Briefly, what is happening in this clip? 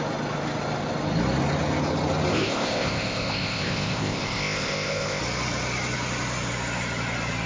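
Engine-driven circular sawmill running steadily.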